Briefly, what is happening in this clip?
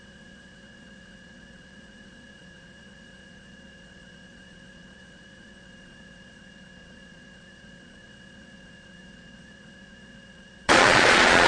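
Steady electrical hum and hiss of an aircraft intercom/radio audio feed.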